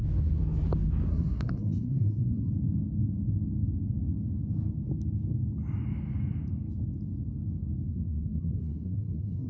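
A steady, loud low rumble with a few low tones held under it, and a brief higher hiss about five and a half seconds in.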